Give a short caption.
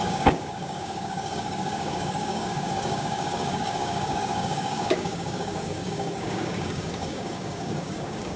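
Meat band saw running with a steady whine.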